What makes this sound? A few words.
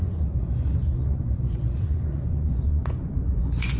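toy pieces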